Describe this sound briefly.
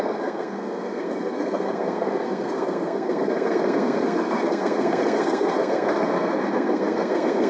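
Freight train cars rolling past: a steady wheel-on-rail rumble with clickety-clack of wheels over the rail joints, swelling and easing several times.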